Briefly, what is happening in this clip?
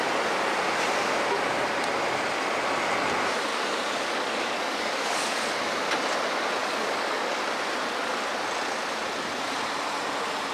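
Steady wash of small waves breaking on a sandy beach.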